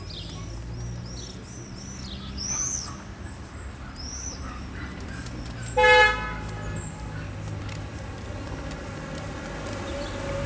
Tallinn, Oismae - saturday morning ambience
saturday morning soundscape in front of a building block in oismae, tallinn.